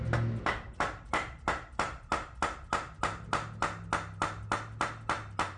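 Hammer tapping steadily on metal, about three blows a second for some six seconds, each blow with a short metallic ring. He is trying to drive a brass ring out of a throttle-body adapter plate, and the ring is not moving at all.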